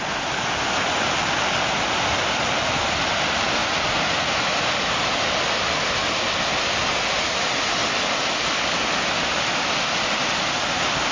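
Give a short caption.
A flooded river's water pouring over a concrete intake weir and through its sluice channel.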